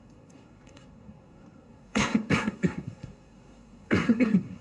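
A man coughing close to a phone microphone: two short fits about two seconds apart, each of about three quick coughs.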